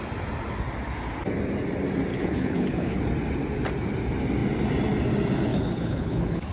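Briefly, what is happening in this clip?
Street traffic: motor vehicles running and passing.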